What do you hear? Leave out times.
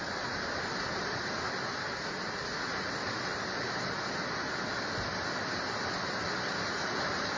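Heavy rain pouring steadily with strong wind.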